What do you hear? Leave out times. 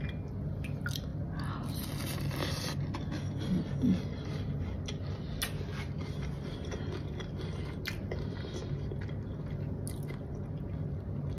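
A person chewing and biting a sugar-coated gummy close to the microphone, with scattered sharp clicks over a steady low hum.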